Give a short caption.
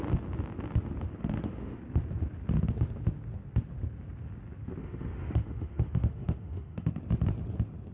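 Aerial fireworks bursting in a rapid, dense barrage of bangs and crackles.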